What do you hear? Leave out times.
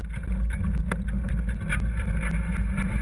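Mountain bike riding downhill over a rough trail, heard from a camera mounted on the bike: a steady rumble and rattle from the tyres and frame, with frequent small knocks over bumps.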